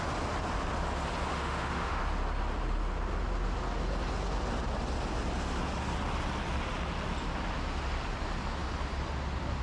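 Steady city street traffic noise from passing cars, with a constant low rumble beneath.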